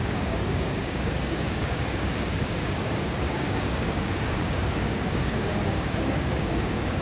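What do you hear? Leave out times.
Heavy rain pouring in a storm with strong wind, a steady, loud rush of noise.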